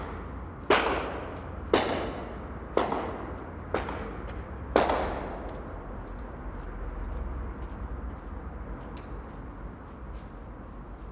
Hand clapping in the tunnel, Nádraží Braník, Praha-Praha, Czechia - Hand clapping in the tunnel
Here there is a long concrete tunnel under the road and tram tracks. There are some nice echoes and clapping your hands while walking though is a way to hear them. Trams sound through the tunnel structure as they pass overhead.